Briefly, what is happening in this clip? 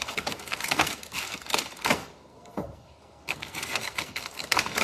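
Clear plastic packaging bag crinkling and rustling as it is handled, in long bursts with short pauses, mixed with scattered clicks and knocks.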